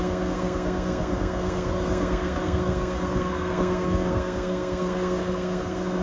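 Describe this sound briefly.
Belt-driven Waterous circular sawmill powered by a George White steam engine, running free with a steady hum.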